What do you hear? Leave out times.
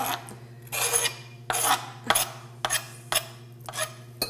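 Chef's knife scraping chopped cilantro off a plastic cutting board into a glass bowl.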